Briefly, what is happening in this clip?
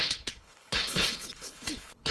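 Bubble wrap being popped.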